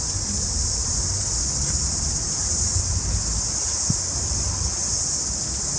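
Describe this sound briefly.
Steady, unbroken high-pitched insect chorus of crickets.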